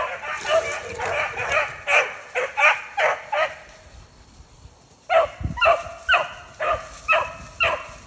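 Beagles barking and baying on a rabbit's scent: a run of short, pitched barks at about two to three a second, a pause of about a second just past the middle, then another steady run of barks.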